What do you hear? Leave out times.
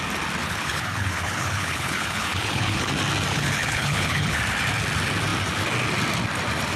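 Tri-ang Britannia OO-gauge model steam locomotive running along the track with its Pullman coaches: a steady electric-motor whirr with the rumble of wheels on the rails.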